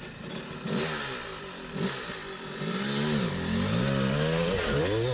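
Yamaha YZ250 two-stroke dirt bike engine blipped twice about a second apart, then revved up hard as the bike sets off. The pitch rises and falls in repeated sweeps and is loudest near the end.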